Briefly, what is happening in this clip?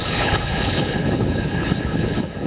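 Avro Vulcan bomber's four Olympus turbojets running at taxi power, a steady high whine over a loud rush of jet noise.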